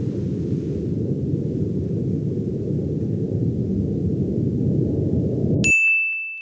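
A steady low rumble of background noise, cut off about six seconds in by a single bright bell ding that rings on one high tone and fades away over about a second and a half, a logo sting.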